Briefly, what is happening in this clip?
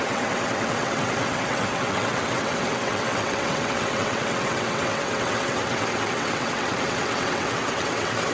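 Multi-head embroidery machine running, its main shaft turning and heads working, giving a steady, even mechanical noise.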